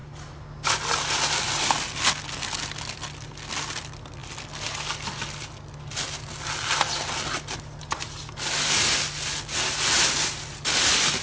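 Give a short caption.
Plastic wrapping crinkling and rustling in repeated bursts as it is handled and pulled off a pressure cooker's inner pot.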